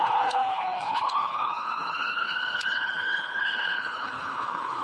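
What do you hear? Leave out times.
Emergency vehicle siren on a wail.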